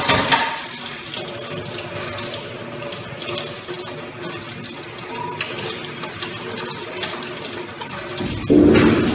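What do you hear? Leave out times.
Tap water running steadily into a stainless steel sink as steel surgical instruments are rinsed under the stream, with a few brief louder sounds.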